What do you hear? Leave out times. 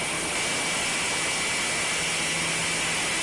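Onboard sound of an electric RC glider's motor and propeller running under power: a loud steady high whine and low hum under heavy wind rush on the onboard microphone.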